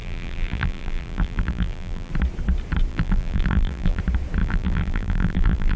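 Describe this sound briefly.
A paraglider pilot's running footsteps on dry grass during the launch run, heard from a helmet-mounted camera as quick, uneven thuds and knocks.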